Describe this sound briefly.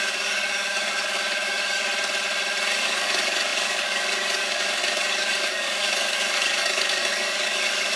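Janome electric sewing machine running at a steady speed, stitching a straight seam through cotton fabric.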